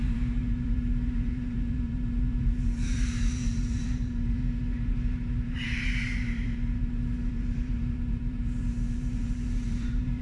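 A woman breathing out hard twice while exercising, about two and a half seconds in and again about five and a half seconds in, over a steady low hum.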